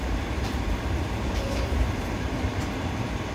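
Toronto streetcar rolling along its track, heard from inside the car: a steady low rumble of wheels on rail and running gear, with a few light clicks.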